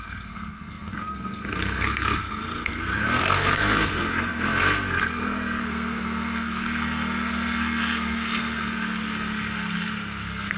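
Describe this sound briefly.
An ATV's engine running under way.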